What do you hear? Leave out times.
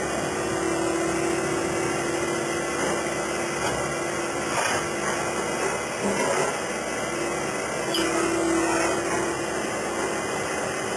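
Skid steer loader's engine running steadily.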